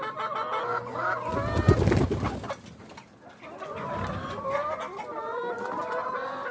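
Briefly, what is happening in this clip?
A flock of brown laying hens clucking and squawking, many short calls overlapping without a break.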